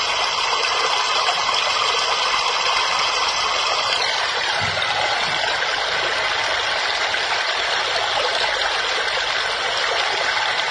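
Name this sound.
waterfall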